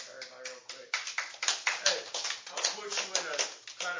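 Hand clapping with men's voices talking over it, the clapping starting about a second in.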